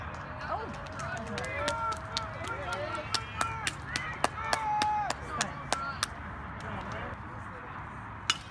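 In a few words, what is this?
catcher's mitt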